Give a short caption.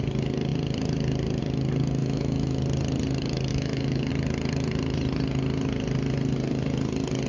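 A small engine running steadily with an even low hum.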